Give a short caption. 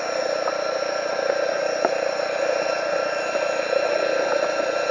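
Muffled, steady underwater noise picked up through a waterproof camera housing, with a few sharp clicks.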